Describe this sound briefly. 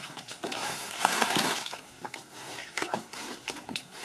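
Dog swimming in a backyard pool: faint, irregular splashing and lapping of water from its paddling.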